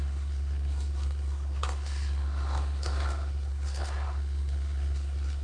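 A steady low electrical hum, with soft rustles and light taps between about one and a half and four seconds in as hands press an edible sheet around a doll cake's bodice.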